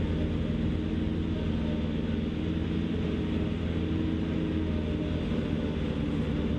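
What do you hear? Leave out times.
Mercedes-Benz MB Trac 800's four-cylinder diesel engine running steadily at constant revs while its hitched Taarup 101 forage harvester's hopper is tipping.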